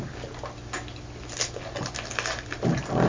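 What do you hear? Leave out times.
Close-up eating sounds: crunching bites of hard taco shells and wet slurps and swallows from a drink, in short scattered bursts.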